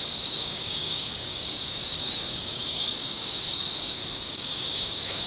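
Insects chorusing in a steady, high-pitched buzz that swells and eases slightly.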